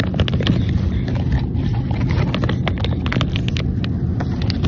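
Handling noise of a plastic toy packet being held and moved close to the microphone: irregular clicks and rustles over a steady low hum.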